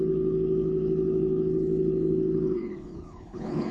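Pressure washer running with a steady hum while blasting into a pumpkin, then cutting off nearly three seconds in. A short rush of noise follows near the end.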